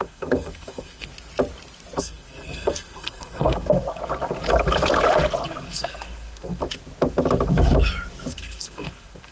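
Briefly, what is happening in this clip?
Irregular knocks, clicks and rustles from handling gear and a fish aboard a plastic fishing kayak. They come in bursts with quieter stretches between.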